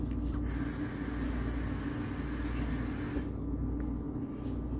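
Steady mechanical hum with one constant low tone. A hiss rises over it about half a second in and cuts off about three and a half seconds in.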